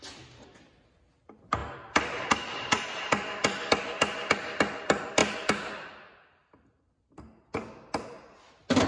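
Hammer blows driving the Hendey lathe's spindle out of its headstock: a run of about a dozen strikes at about three a second with a metallic ring, a pause, then a few more blows near the end.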